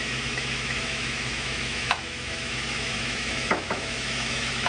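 Breakfast sausage and chopped onion sizzling and frying in a hot nonstick skillet while a spatula stirs and breaks up the meat. There are a few sharp taps of the spatula against the pan.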